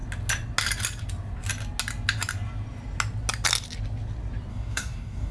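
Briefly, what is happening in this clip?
Ice cubes clinking as they are scooped with a porcelain spoon and dropped into a glass tumbler.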